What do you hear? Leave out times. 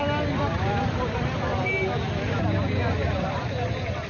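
A group of people talking, with road traffic noise underneath.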